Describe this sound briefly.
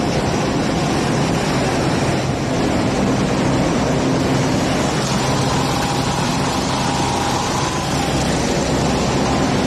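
A textile-waste opening line running: a row of rag-tearing and fibre-opening machines shredding cloth waste. It makes a loud, steady mechanical din with a low hum underneath.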